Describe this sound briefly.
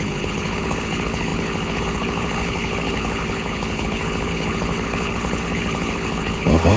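Freshly rebuilt Husqvarna 365 SP two-stroke chainsaw idling steadily on the ground.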